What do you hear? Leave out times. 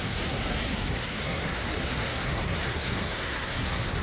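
Heavy rain pouring in a steady loud rush, with strong wind gusting over the microphone.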